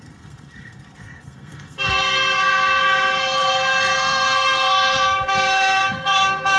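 Horn of a Pakistan Railways GEU-20 diesel locomotive sounding a several-note chord: one long blast of about three seconds, then three short blasts.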